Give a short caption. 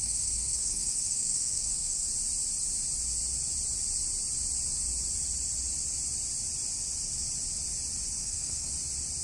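A crow cawing a few times.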